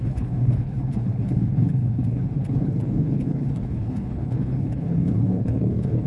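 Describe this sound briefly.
Slow street traffic heard from inside a car's cabin.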